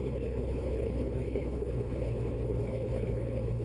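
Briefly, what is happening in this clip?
Single piston engine and propeller of a Robin light aircraft, heard inside the cockpit, running in a steady drone while the plane descends towards the runway.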